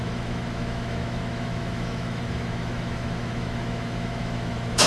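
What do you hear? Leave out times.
Steady low background hum from room or equipment noise.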